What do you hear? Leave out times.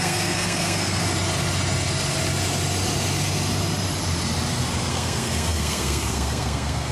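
Orion VII Next Generation CNG transit bus pulling away from a stop and driving off, its natural-gas engine and drivetrain running steadily as it goes. Passing car traffic joins it.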